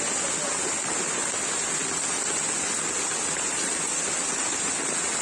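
Heavy rain pouring down in a steady, even rush, mixed with running floodwater.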